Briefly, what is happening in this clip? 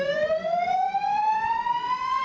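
Vehicle siren wailing in a repeating cycle.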